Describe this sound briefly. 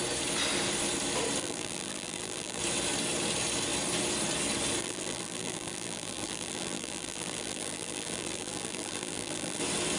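Horizontal metal-cutting band saw running steadily.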